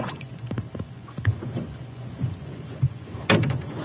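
A walleye being lifted by hand out of the water over the side of an aluminium boat: splashing and scattered knocks against the hull, then a short burst of sharp clattering near the end, the loudest part.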